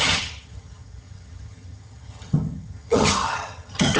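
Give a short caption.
About five separate metal clunks and knocks from hands working on a car's rear brake caliper and wheel hub.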